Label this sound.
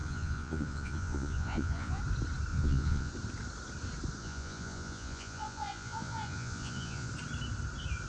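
horse hooves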